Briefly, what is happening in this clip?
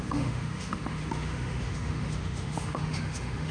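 Tennis ball being struck by rackets and bouncing on a hard court during a rally.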